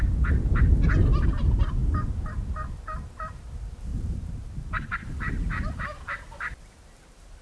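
Turkey yelping: a run of about a dozen evenly spaced yelps at roughly four a second, then, after a short pause, a second run of about eight. Wind rumbles on the microphone beneath the first run.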